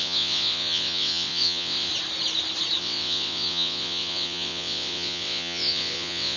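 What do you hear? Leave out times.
Hundreds of young ducklings and chicks in a brooder pen peeping without a break, a dense high chorus of short cheeps.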